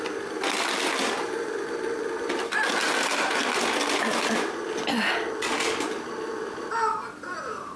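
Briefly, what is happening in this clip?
Plastic toy push lawn mower rattling and clicking as it is rolled along.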